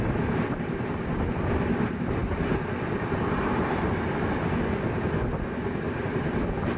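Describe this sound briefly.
An LHB passenger coach running at high speed: a steady, loud rumble and rush of steel wheels on the rails, with an occasional click of the rail joints.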